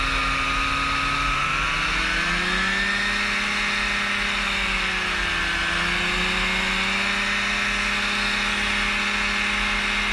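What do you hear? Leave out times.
Rotax engine and propeller of a powered parachute droning in flight.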